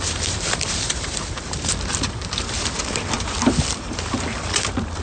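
Zwartbles rams eating feed from a metal trough: faint, irregular crunching and clicking of chewing and muzzles working the feed, with a couple of sharper clicks about five seconds in.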